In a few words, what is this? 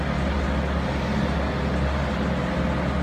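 shower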